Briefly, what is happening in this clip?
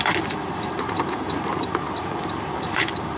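Scattered light clicks and taps of food and utensils being handled on a ceramic plate.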